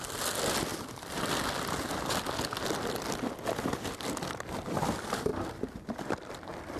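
Rummaging through a dumpster: trash bags and packaging rustling and crinkling, with many small knocks and clicks.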